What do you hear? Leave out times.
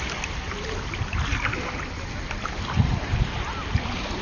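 Calm seawater lapping gently in pebbly shallows, with wind rumbling on the microphone in low thumps.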